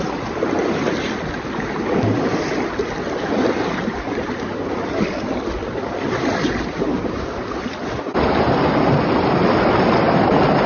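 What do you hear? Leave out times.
A rain-swollen creek rushing over rocks, a steady wash of flowing water.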